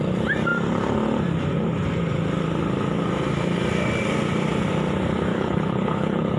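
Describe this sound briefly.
Motorcycle engine running steadily while being ridden at an even speed, heard from the saddle as a constant hum under a rush of road noise.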